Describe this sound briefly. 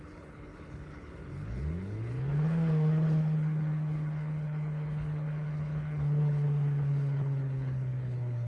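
Turbocharged car's engine heard from inside the cabin while driving.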